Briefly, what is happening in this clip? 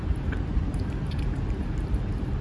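A steady low rumbling noise, with faint scattered clicks and smacks of a Sphynx cat eating wet food from a bowl.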